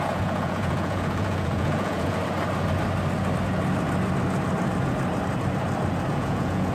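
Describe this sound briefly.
Kubota tracked rice combine harvester's diesel engine and harvesting machinery running steadily while cutting, a low, even hum with a steady whine above it.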